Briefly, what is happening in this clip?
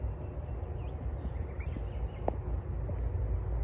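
Outdoor garden ambience: a steady high-pitched insect drone with a few short bird chirps and low wind rumble on the microphone.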